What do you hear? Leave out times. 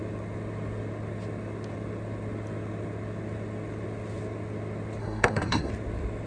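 Steady hum of a battery-powered jobsite fan running.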